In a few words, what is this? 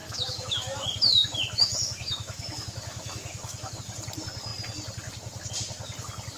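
bird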